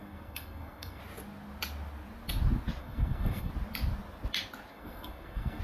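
A person eating soup with a spoon: a scattered series of sharp clicks from the spoon against the bowl and from the mouth, with low chewing and sipping sounds about halfway through.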